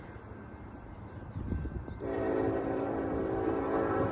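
Freight locomotive's air horn sounding one long, steady chord-like blast of about two seconds, starting abruptly a little over one and a half seconds in, over a low rumble.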